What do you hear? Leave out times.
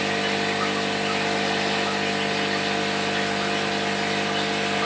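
Aquarium air pump and filter humming steadily, with a many-pitched electrical drone under a faint even hiss of rising bubbles.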